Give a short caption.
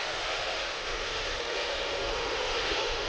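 ATR 72-500 turboprop's engines and propellers running during its landing roll-out.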